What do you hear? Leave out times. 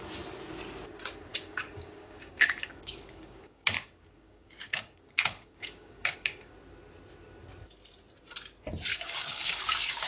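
Chicken frying in oil in a cast-iron skillet.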